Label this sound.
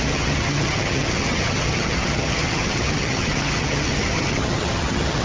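pink noise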